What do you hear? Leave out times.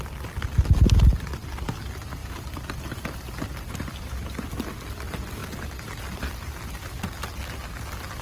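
Heavy rain falling steadily on shrubs and the ground, a constant hiss with scattered drop ticks.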